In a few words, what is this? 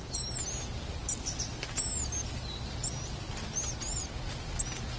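bird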